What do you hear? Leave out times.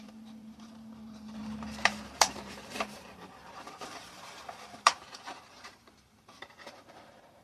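A paper-craft skull made of copy paper being handled: soft rustling and rubbing of paper.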